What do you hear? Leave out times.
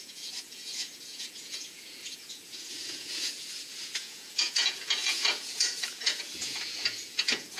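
A wrench working the brass nut on an oil burner's fuel line fitting as the line is tightened back up. It makes short runs of quick metallic clicks and clinks, on and off.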